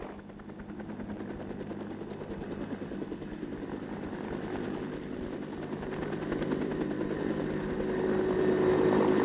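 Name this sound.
helicopter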